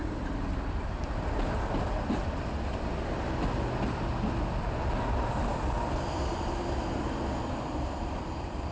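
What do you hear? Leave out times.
British Rail Class 37 diesel locomotive.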